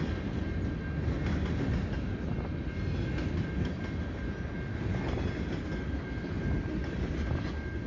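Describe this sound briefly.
Freight cars of a CN freight train rolling past: a steady rumble of steel wheels on rail, with a thin, steady high tone running through it.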